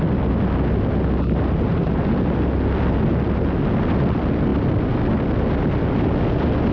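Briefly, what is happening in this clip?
Twin big-block V8 engines of a 29-foot Fountain step-hull powerboat running steadily at speed, a loud low rumble mixed with heavy wind buffeting on the microphone and rushing water from the wake.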